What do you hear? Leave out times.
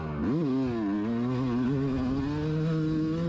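Yamaha YZ250 two-stroke dirt bike engine heard on board while riding, revving up and falling off over and over as the throttle is opened and shut.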